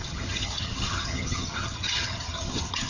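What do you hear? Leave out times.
Small clicks and taps of a plastic toy train and its clip-on plastic wing piece being handled and set down on a cloth-covered surface.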